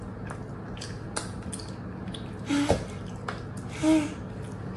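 Baby giving two short, breathy laughs, about three seconds in and again about a second later, among faint small clicks.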